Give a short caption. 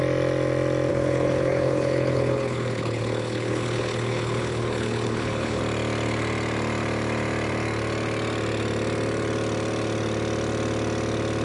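A small outboard motor on a drum boat running steadily under way.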